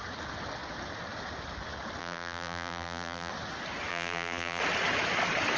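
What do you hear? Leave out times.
Rain-fed runoff in a desert wash running over rocks, a steady rushing of water.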